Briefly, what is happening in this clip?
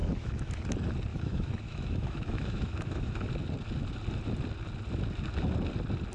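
Wind buffeting the microphone over the rumble of a knobby mountain-bike tyre rolling on gravel while riding, with many small ticks from the stones.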